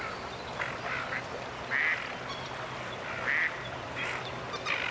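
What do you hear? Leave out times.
Ducks calling.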